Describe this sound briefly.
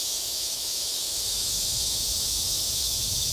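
Outdoor garden ambience: a steady high-pitched insect chorus, with low rumbles of wind or handling on the microphone.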